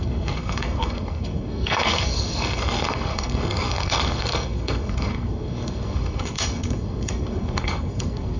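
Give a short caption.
Crab shells being cracked and snapped apart by hand.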